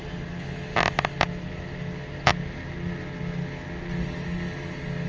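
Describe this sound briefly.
Outboard motor running at a steady pitch, driving a small aluminium boat.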